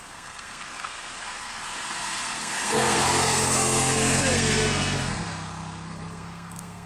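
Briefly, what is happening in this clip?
Jeep Grand Cherokee SRT8's Hemi V8 at full throttle as it drives past.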